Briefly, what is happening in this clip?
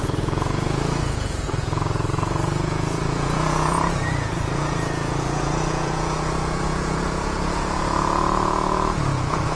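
Suzuki Raider R150 Fi's single-cylinder engine running under way, breathing through an open mushroom-type air filter fitted in place of the stock airbox, which adds intake noise.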